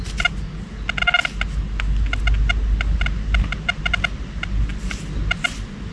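Metal detector giving short, irregular chirping blips, many in a row, with a louder blip about one and a half seconds in.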